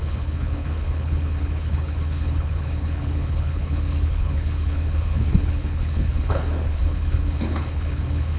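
Steady low machinery hum with a faint constant tone above it; faint voices come in briefly about six and seven seconds in.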